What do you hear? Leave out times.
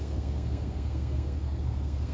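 Sakurajima car ferry's engines running with a steady low drone while under way, with wind hissing on the microphone in short gusts now and then.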